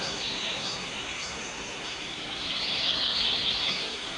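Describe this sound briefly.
Outdoor ambience of small birds: many short, high chirps over a steady high hiss, with a few trilled songs rising out of it now and then.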